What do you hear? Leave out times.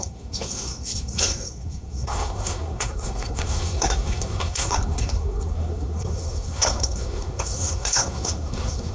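Silicone spatula scraping and knocking against a stainless steel mixing bowl as thick cookie dough is folded, giving irregular light clicks and soft scrapes, with a faint steady low hum underneath.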